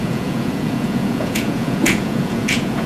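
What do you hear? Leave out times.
Students snapping their fingers, several short sharp snaps at irregular intervals, over a steady low room hum.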